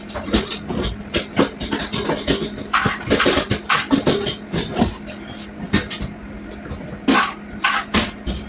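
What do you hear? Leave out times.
Plastic hand brush and dustpan sweeping up onion skins.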